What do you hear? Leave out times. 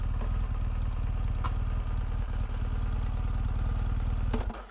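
Adventure motorcycle engine running steadily at low speed on a dirt track.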